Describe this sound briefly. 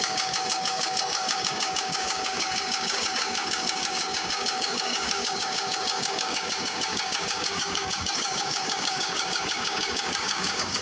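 Hydraulic rock breaker on a Komatsu PC200 excavator hammering limestone in a rapid, steady train of blows over the running diesel engine.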